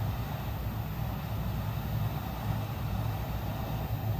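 Quick 861DW hot air rework station blowing a steady stream of hot air through its nozzle onto a QFN chip, reflowing the solder under it; a constant rush of air with a low rumble.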